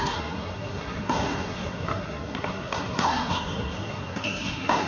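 Tennis ball struck by a racket and bouncing on an indoor hard court, four sharp hits that echo around the large hall. A short high squeak of tennis shoes on the court comes about four seconds in, as the player moves across.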